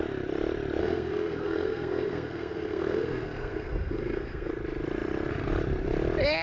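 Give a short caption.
Kawasaki KLX110's small air-cooled single-cylinder four-stroke engine running steadily at low revs.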